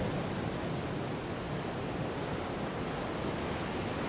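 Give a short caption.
Surf breaking and washing over a sandy beach, a steady rushing that swells and eases.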